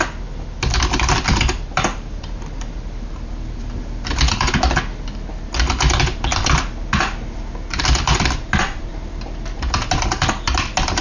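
Typing on a computer keyboard: short runs of quick keystrokes separated by pauses, with a few single key presses in between.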